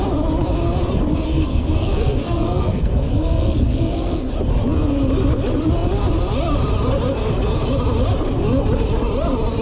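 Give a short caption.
Cake Kalk OR electric motocross bike ridden flat out on a forest trail: the electric motor whine rises and falls with the throttle over a heavy rumble of wind and rough ground.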